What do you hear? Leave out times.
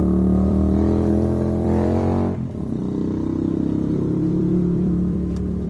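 A motor vehicle engine running, its speed drifting slowly up and down.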